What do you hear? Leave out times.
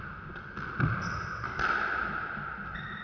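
A squash rally.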